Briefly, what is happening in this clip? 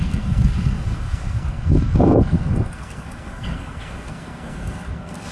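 Open-air noise on a small fishing boat.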